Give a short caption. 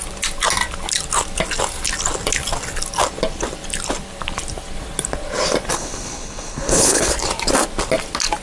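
Close-miked eating: a metal spoon clinking and scraping on a ceramic bowl, with chewing in between.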